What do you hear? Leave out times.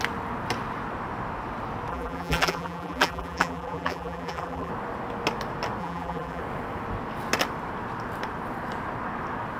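Quad roller skates rolling over concrete, with irregular sharp clacks as the skates' wheels and toe stops are set down and tapped during footwork.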